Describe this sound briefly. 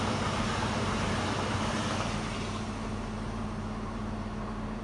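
HLB electric multiple-unit passenger train passing close by on the station tracks.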